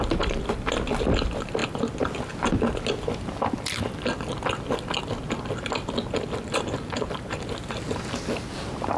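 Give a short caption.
Close-miked biting and chewing of Cheogajip Supreme yangnyeom chicken (sauce-glazed Korean fried chicken), with crunching of the coating and many small crackles.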